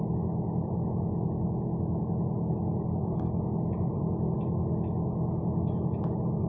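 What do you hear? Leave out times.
Engine and road drone from inside a moving vehicle's cab, recorded by a dashcam and played back through its small speaker: a steady low hum with no high end.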